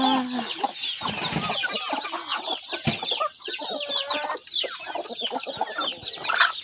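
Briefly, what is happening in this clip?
Farmyard chickens clucking, with many chicks peeping high and fast throughout.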